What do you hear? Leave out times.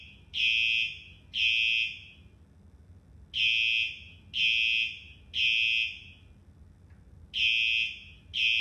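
A school fire alarm sounding the temporal-three evacuation signal.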